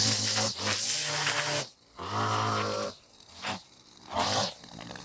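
Maruyama string trimmer revving in short bursts with quiet gaps between, about five bursts of varying length, as the throttle is squeezed and let off while cutting grass.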